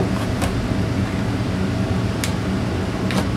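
Steady fan hum in a workshop, with a few faint clicks as a hard plastic clamshell package is handled.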